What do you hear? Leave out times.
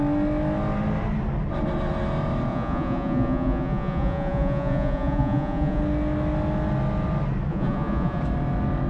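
Porsche 993 Cup's air-cooled flat-six, heard from inside the cabin. It runs steadily.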